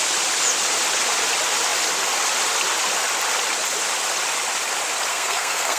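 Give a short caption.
Falling water of a 25 m mountain waterfall rushing steadily.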